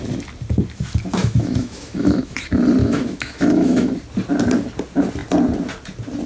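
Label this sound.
puppy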